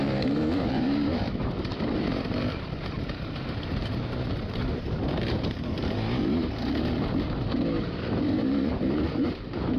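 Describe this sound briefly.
Rieju MR300 two-stroke enduro motorcycle engine being ridden hard off-road. The pitch climbs and drops over and over as the rider opens and shuts the throttle and changes gear.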